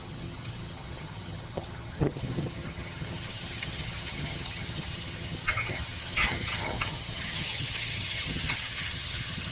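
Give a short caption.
Green mango pieces in spice paste sizzling in a metal karahi while a steel spatula stirs them, clicking and scraping against the pan now and then.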